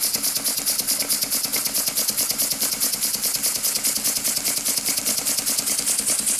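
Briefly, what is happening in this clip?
Small vertical steam engine, built in 1910, running on compressed air at 1 bar: a fast, even beat of exhaust puffs with a hiss on each stroke.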